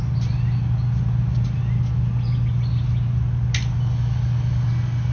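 Moto Guzzi V9 Bobber's transverse V-twin idling steadily, with birds chirping over it and a sharp click nearly three and a half seconds in.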